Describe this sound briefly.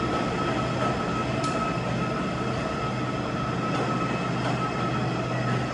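MTA R255 locomotive HL002 running as it moves away along the elevated subway track.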